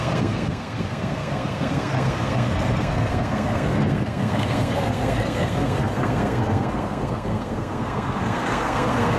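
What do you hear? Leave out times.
Vintage electric tramcar running close past on street rails: a steady rumble of wheels on the track with a low motor hum and scattered knocks.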